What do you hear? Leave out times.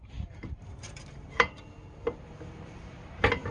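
Steel brake caliper and its wire spring clip clinking and knocking against the pads and rotor as the caliper is fitted by hand.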